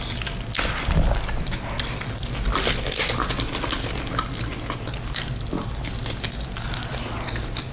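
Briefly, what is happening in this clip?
Close-miked chewing and biting into fried chicken wings: irregular crunches and mouth sounds from two people eating, over a steady low hum.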